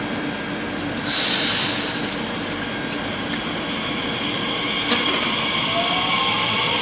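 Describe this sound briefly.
Bombardier Talent 2 class 1442 electric multiple unit pulling away.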